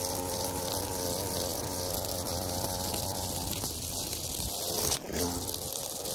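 Gas-powered string trimmer running steadily as it cuts long, overgrown grass, with a brief dip in level about four and a half seconds in.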